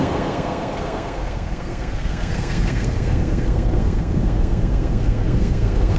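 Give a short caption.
A vehicle heard from inside its cabin while it moves over a snow-covered road: a steady low rumble of engine and tyres under a loud rushing noise.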